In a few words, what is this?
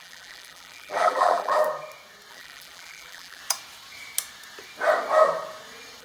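dog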